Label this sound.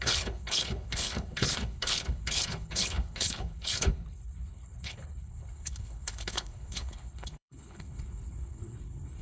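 ratchet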